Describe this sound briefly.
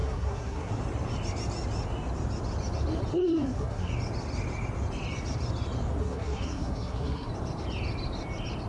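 Chickadees, fledglings among them, calling: a steady run of short high chirps.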